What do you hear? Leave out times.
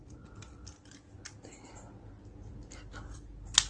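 Small plastic parts of a Mini 4WD chassis being handled and snapped together.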